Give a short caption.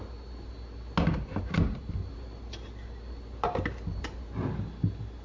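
Frothed milk poured from a Keurig milk frother jug into a ceramic coffee mug, with scattered sharp clinks and knocks of the jug against the mug.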